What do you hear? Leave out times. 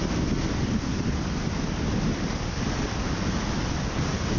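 Steady wind noise on a GoPro's microphone as a snowboard runs fast down a groomed slope, with the board's hiss over packed snow mixed in. No single event stands out.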